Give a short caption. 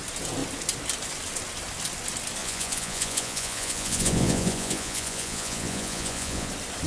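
Steady rain falling in a windy storm.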